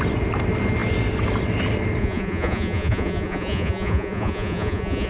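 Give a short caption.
A fillet knife cuts the rib bones out of a northern pike fillet, with faint scattered clicks, over a steady engine hum.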